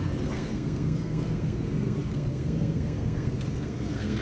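A steady low droning hum, with a few faint sounds of chewing near the end.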